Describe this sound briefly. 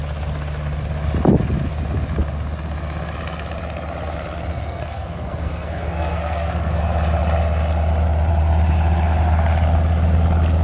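Distant military helicopter with a water bucket slung beneath it.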